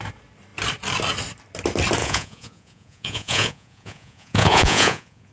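Mason's steel trowel scraping and spreading cement mortar on a brick course in a series of short strokes, with one sharp knock, like the trowel tapping a brick, about four and a half seconds in.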